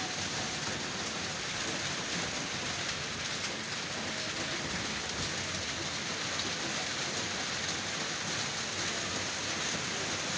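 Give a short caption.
Heavy rain falling steadily, an even hiss.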